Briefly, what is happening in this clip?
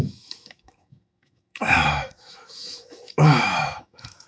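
A man coughing and clearing his throat in rough bursts, with breathy exhales between.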